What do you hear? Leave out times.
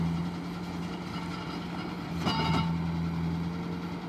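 Bobcat S185 skid-steer loader's diesel engine running steadily under load as it works its raised bucket over a dump truck's bed.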